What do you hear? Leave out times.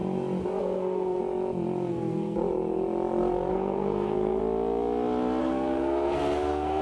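Honda CBR250RR parallel-twin engine through an aftermarket R9 GP SS exhaust while riding. The engine note climbs under throttle and drops sharply at each upshift, again and again.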